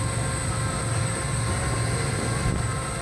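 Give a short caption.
Tour speedboat's engines running steadily at speed, a loud constant low drone, with wind buffeting the microphone and a thin steady high whine above.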